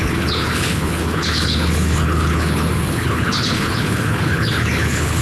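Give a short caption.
Small birds chirping, many short high chirps scattered through the whole stretch over a steady outdoor background.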